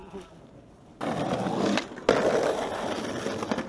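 Skateboard wheels rolling loudly over a concrete sidewalk, starting about a second in. A sharp clack of the board comes about two seconds in, and the rolling carries on after it.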